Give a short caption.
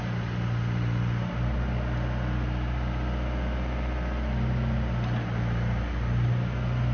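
Volvo EC55B midi excavator's diesel engine running while the boom, arm and bucket are worked and the upper structure slews.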